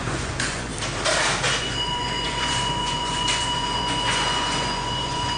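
Angiography X-ray system's exposure tone: a steady high beep that starts about one and a half seconds in and holds, sounding while the X-ray is on for a contrast run.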